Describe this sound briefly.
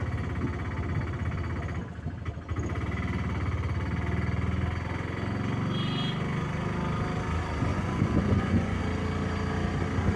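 Engine of the vehicle carrying the camera running steadily as it travels along the road, with road noise.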